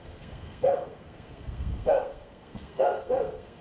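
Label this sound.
dog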